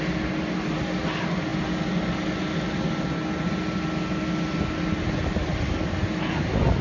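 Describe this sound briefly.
Kubota SVL95 compact track loader's diesel engine running steadily, with several louder, rougher surges as its hydraulics move the Bradco HP600 cold planer attachment.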